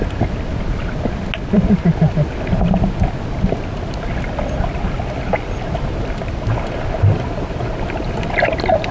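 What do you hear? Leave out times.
Muffled underwater sound picked up through a camera's waterproof housing: a low steady hum with soft gurgles, broken by a few sharp clicks, two of them loud.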